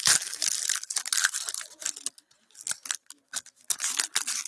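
Foil wrapper of a baseball card pack being torn open and crinkled by hand, in short crackly bursts with a brief lull partway through.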